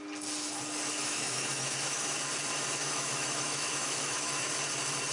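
A click, then a 1950s Mars lathe driven by a braked DC motor starts up. It builds over about a second to a steady run at threading speed, about 300 RPM, with a steady hum.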